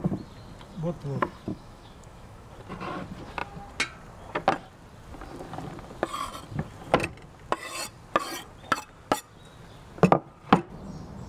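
A kitchen knife chopping cooked meat on a wooden cutting board in irregular sharp knocks. About six seconds in, the blade scrapes the diced meat off the board onto a plastic tray, followed by more sharp knocks near the end.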